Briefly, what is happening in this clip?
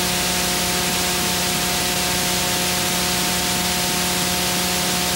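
Steady hiss with a low electrical hum and several faint steady tones above it: the noise floor of a blank recording, with no other sound.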